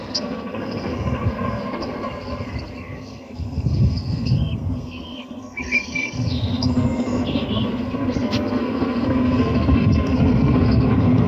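GWR Castle-class steam locomotive 7029 'Clun Castle' approaching in the distance, a low rumble that grows louder toward the end. Birds chirp a few times near the middle.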